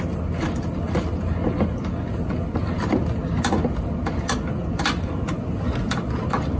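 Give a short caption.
Light metallic clicks and ticks, about a dozen spaced irregularly, as a bolt by the headlight is hand-tightened with a small wrench, over a faint low hum.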